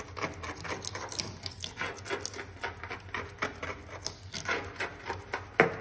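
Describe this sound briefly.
Razor-blade scraper scraping dried beeswax off the stainless-steel side of a wax melter tank, in rapid back-and-forth strokes.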